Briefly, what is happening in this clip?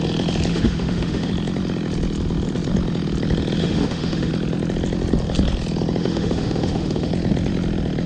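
Chainsaw engine running steadily at high speed.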